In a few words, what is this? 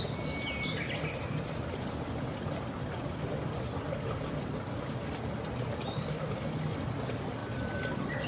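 bird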